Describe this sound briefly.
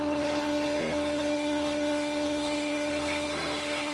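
Felder Hammer K3 table saw running with a dado cutter, cutting a dado in a plywood panel: a steady motor hum under the noise of the cut.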